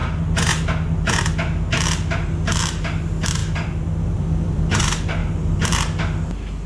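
About a dozen short rasping strokes in quick succession, with a pause before the last two, over a steady machine hum that cuts off about six seconds in.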